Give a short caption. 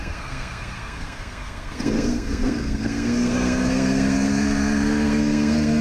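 Off-road dirt bike engine under way on a trail, its pitch climbing several times as the rider opens the throttle and pulls through the gears.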